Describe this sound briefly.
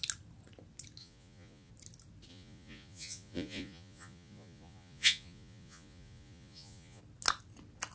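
Close-miked chewing of soft Royce nama chocolate, a cocoa-dusted ganache.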